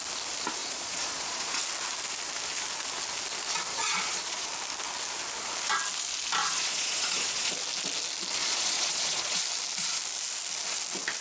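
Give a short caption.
Grated-pumpkin pancakes frying in oil on a cast-iron cauldron-lid griddle, a steady sizzle.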